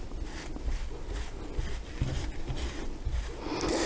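Wet baby wipe dabbed and rubbed over paper stuck to a diamond painting canvas's glue, soaking the paper to loosen it. A faint rustling comes in soft strokes about three times a second.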